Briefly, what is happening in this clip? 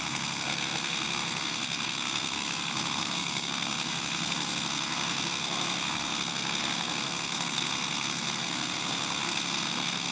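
Zlin Z-526F's Avia M137 six-cylinder inverted inline engine idling steadily, its propeller turning at low speed, during a ground engine run before takeoff.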